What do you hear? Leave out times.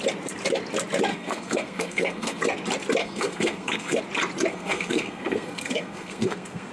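Asiatic lion lapping water from a concrete tank.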